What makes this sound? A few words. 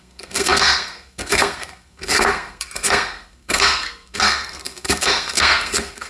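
spatulas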